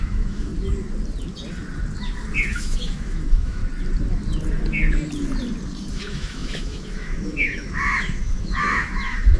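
Birds chirping in short, scattered calls, with a quick run of repeated notes near the end, over a low rumble.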